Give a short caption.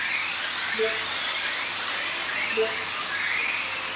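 Several Kyosho Mini-Z scale radio-controlled cars racing, their small electric motors whining and rising and falling in pitch with throttle. A few short beeps sound over the motors.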